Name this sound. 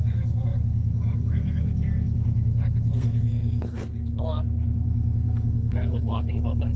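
car engine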